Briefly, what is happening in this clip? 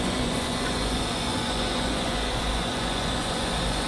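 Hat-profile roll forming machine running, a steady motor and hydraulic pump hum with a few constant tones.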